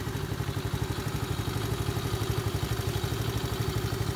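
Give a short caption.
Venom Grizzly 125cc ATV's single-cylinder four-stroke engine idling steadily.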